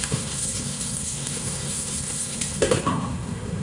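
Onion, garlic, ginger and green chilies sizzling in hot oil in a stainless steel pan, with small crackles. A little before three seconds in, the glass lid knocks onto the pan and the sizzle turns softer.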